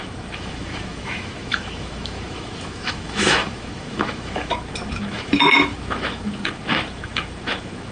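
Someone eating a chicken-mayo rice bowl: quiet chewing with small clicks of wooden chopsticks and a spoon against a ceramic bowl. A little over halfway through comes a louder, short clatter with a brief ring as the utensils knock on the bowl.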